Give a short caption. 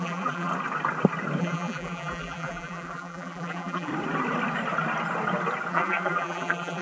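Scuba regulator breathing heard underwater.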